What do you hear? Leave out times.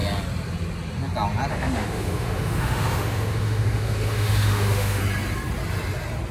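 Kubota L1-33 tractor's diesel engine idling steadily.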